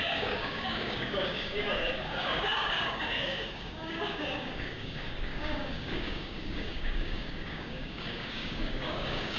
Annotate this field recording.
Mittelalterliche Gasse mit Fachwerkhäusern, Fußgängerzone.